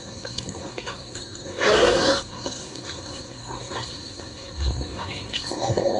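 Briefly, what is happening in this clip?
People eating rice and dal by hand from steel plates: faint chewing and lip-smacking, with fingers mixing rice and tapping on the plates.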